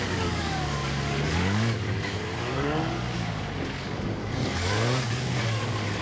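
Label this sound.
motorcycle engine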